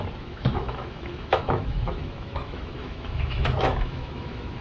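Scattered small plastic clicks and taps, about six, from handling Pop-It fidget spinners and their clear plastic snap cases.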